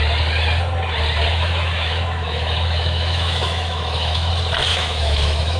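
Timberjack forestry harvester's diesel engine running steadily as the machine moves with its boom raised. A sharp knock comes about four and a half seconds in.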